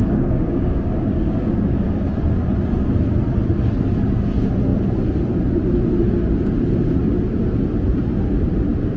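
Steady low rumble of the cruise ship Nippon Maru under way, its engines and machinery droning through the hull, heard inside a lounge.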